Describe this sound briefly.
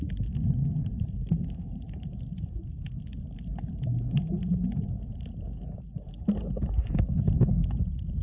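Underwater sound picked up by a camera held below the surface while snorkelling.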